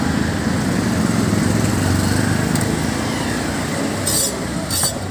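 A hilsa fish being scaled against the edge of an upright boti blade: a few short, bright scraping strokes about three-quarters of the way in, over a steady background din.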